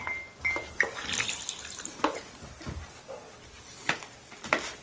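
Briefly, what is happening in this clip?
A dog's paw pressing down on a pump-action airpot.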